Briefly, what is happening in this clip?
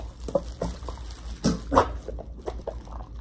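Samoyed eating boiled chicken from a gloved hand: scattered wet smacks and clicks of its mouth as it gulps the pieces.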